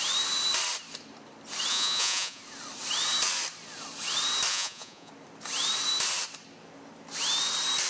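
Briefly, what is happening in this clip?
Cordless drill/driver running T27 Torx bolts down into a ZF5HP24 automatic transmission's valve body, one bolt after another.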